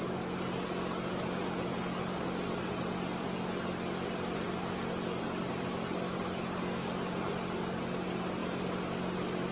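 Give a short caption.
A machine motor running steadily: a constant hum held at one pitch over an even rush of air, unchanging throughout.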